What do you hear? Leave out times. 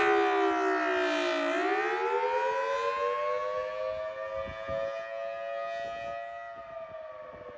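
Federal Signal Thunderbolt 1000T outdoor warning siren sounding a wail for its routine monthly test.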